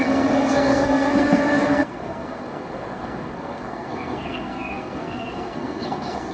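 Approaching electric locomotive running with a steady multi-tone hum. It is cut off abruptly about one and a half seconds in, leaving quieter station background noise with a few short high chirps near the middle.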